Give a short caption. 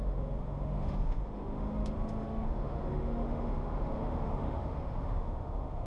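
A 1999 GMC Suburban's 5.7-litre V8 and road noise heard from inside the cab as the truck accelerates from low speed up to highway speed.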